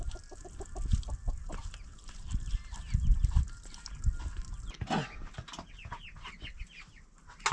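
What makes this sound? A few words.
chicken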